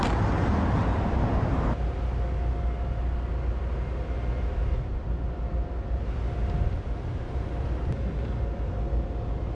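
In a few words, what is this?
subway train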